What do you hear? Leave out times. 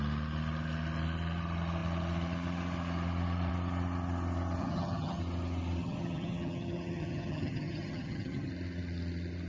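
Engine of a tracked rice carrier loaded with sacks of paddy.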